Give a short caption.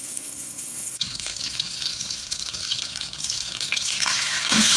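Food sizzling and frying in a wok.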